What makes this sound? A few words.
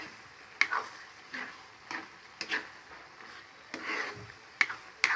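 stirring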